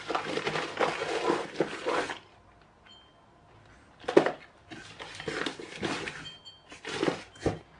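Rummaging through plastic toy construction parts: rustling of clear plastic bags and light clatter of plastic pieces, in several spells with a short pause about two and a half seconds in.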